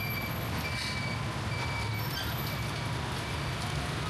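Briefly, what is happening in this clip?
Steady low rumble of street traffic.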